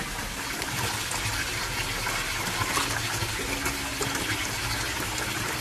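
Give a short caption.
Wood fire burning in a brick oven's firebox: a steady rushing hiss with scattered small crackles as the firewood is stoked.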